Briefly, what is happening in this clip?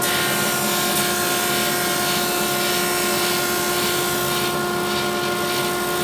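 Grizzly G0458Z 18-inch open-end drum sander running with a steady hum while a board rides through on the conveyor.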